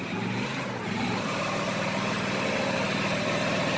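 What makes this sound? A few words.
truck engine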